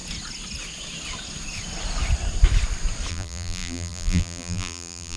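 Outdoor lakeside forest ambience: a steady high drone with scattered short chirps, and a low gusty rumble of wind on the microphone growing from about two seconds in. A single sharp knock comes about halfway through.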